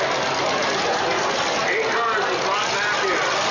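Demolition derby cars' engines running as they move into the arena, under a steady din of crowd noise and voices.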